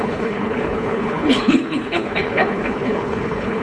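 A steady low hum in the room, with brief soft chuckling in the middle.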